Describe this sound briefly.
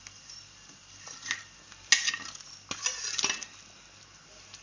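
Steel spatula and plate clinking and scraping against a kadai of bubbling fish curry as fried fish are tipped into the gravy: a string of short knocks and scrapes.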